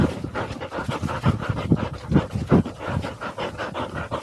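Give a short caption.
Labrador retriever panting rapidly and rhythmically, heard close up.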